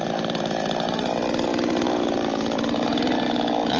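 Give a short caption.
Salem Master gas chainsaw, a two-stroke engine, revving up and down in several short bursts.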